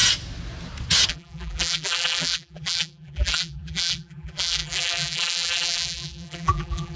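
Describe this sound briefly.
Aerosol carburetor cleaner sprayed onto a Rochester carburetor in a series of short hissing bursts.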